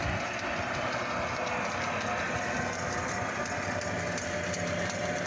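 Drum-type electric sewer drain cleaning machine running steadily, its steel cable turning inside the sewer cleanout: an even mechanical whir with light rapid clicking.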